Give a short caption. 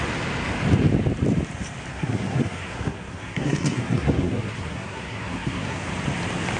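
Wind blowing across the microphone.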